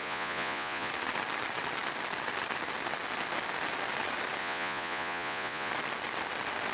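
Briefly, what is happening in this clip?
Heavy rain pouring steadily onto the grass and the fabric canopy overhead, an even hiss that does not let up.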